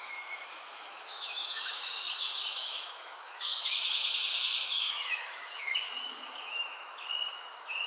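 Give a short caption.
Birds chirping and calling against insects trilling in fast, even pulses.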